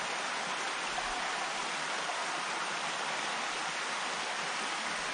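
Small creek running over rocks at the bottom of a rocky gorge, a steady rushing of water.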